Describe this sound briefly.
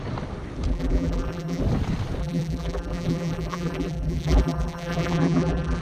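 Wind buffeting the microphone of a mountain bike's point-of-view camera on a fast descent, over the rumble of tyres on dry dirt and rock singletrack. Frequent sharp clatters and knocks run through it as the bike rattles over bumps.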